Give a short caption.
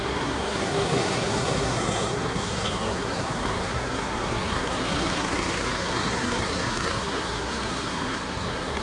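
Street traffic noise.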